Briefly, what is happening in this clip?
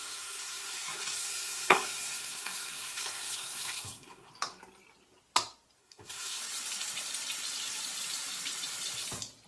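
Bathroom sink tap running steadily into the basin.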